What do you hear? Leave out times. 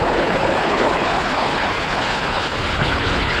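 Ocean surf breaking and washing around the angler's legs.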